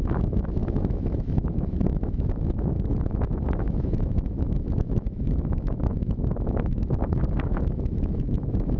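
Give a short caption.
Wind buffeting the camera microphone: a loud, steady low rumble with brief gusty flutters throughout.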